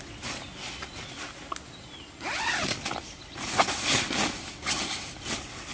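Zipper on a nylon tent door being unzipped in a few long pulls, with rustling of the tent fabric in between.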